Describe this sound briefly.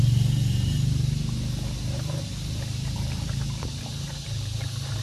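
Distilled water being poured from a jug into a car's coolant reservoir.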